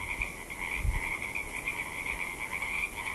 Sound effects > Animals
A bunch of frogs croaking in a pond on a windy afternoon day. Recorded with a Pixel 4A phone.
croak, croaking, frog, frogs, pond